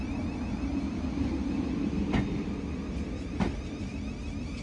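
Thameslink Class 700 electric multiple unit pulling out and running past: low rolling rumble under a high electric traction whine in several tones that keep sweeping upward. Two sharp clicks, a little over a second apart, come about halfway through.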